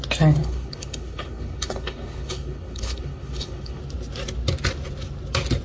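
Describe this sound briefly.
Stacks of cardstock cards being handled and set down on a glass desktop: scattered light clicks and taps.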